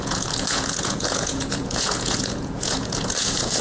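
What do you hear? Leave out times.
Crinkly plastic packaging being crumpled and pulled open by hand: an uneven run of crackles and rustles, loudest in several bursts.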